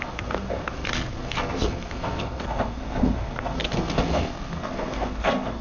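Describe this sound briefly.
Metal fork clinking and scraping irregularly against a ceramic bowl while noodle soup is eaten.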